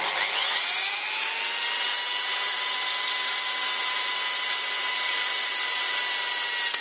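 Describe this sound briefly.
Corded electric drill spinning up with a rising whine.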